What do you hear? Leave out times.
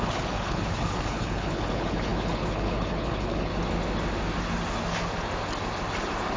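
School bus's rear-mounted International T444E 7.3-litre turbo diesel idling steadily, heard from inside the passenger cabin as a low hum under a steady hiss.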